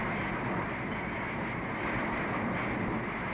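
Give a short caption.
Steady rushing noise of a passenger train at a station, continuous.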